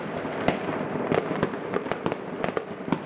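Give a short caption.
Many fireworks going off at once: a dense, unbroken barrage of overlapping bangs and crackles with no pause.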